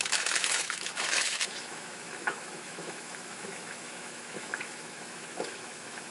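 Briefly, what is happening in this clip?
Food preparation on a wooden cutting board, over a steady faint hiss.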